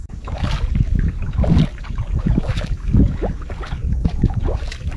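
Kayak paddle strokes: repeated watery splashes and swishes as the blades dip and pull through salt water, coming every half second or so, over a steady low rumble.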